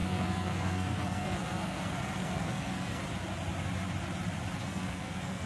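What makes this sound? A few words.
combine harvester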